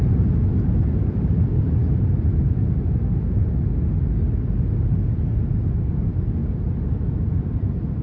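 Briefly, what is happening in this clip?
Cabin noise of a Boeing 737 rolling out after landing: a loud rumble of engines and wheels on the runway that dies away steadily as the jet slows.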